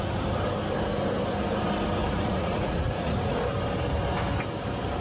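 Steady, loud rushing noise of a workshop, with a couple of faint clicks in the middle.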